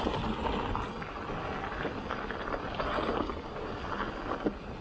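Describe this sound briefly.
Ragley Big Wig mountain bike riding fast down a dirt woodland trail: tyres rushing and rattling over the ground, with wind on the microphone.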